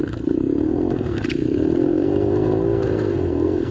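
An off-road vehicle's engine running under load on a trail. Its pitch rises and falls as the throttle changes, and there is a brief rattle about one and a half seconds in.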